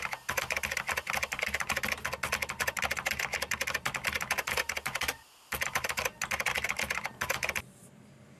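Fast, irregular typing on a backlit computer keyboard: a dense run of key clicks with a brief break a little past halfway, then stopping near the end and leaving faint room hiss.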